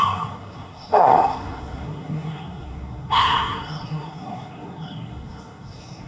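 A dog barking: three short barks in the first four seconds, the second the loudest.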